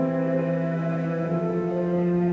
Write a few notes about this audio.
Anykščių Koplyčia-Kamerinių Menų Centras